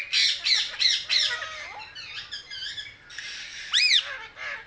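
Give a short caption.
Pet ringneck-type parakeets (Indian ringneck and Alexandrine) squawking.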